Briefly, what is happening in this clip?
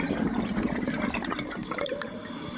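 Scuba diver breathing through an open-circuit regulator underwater.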